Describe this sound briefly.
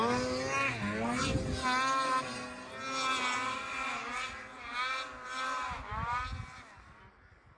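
Snowmobile engine revving up and down again and again as the sled carves through powder.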